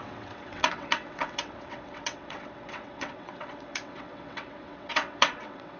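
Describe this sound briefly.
Bicycle rear freewheel ratcheting as its cogs are turned by hand.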